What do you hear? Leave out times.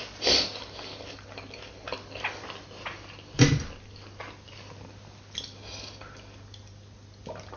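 Close-miked chewing and mouth sounds of a person eating.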